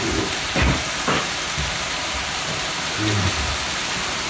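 Walleye fillets frying in butter in a skillet: a steady sizzle, with a couple of faint knocks about a second in.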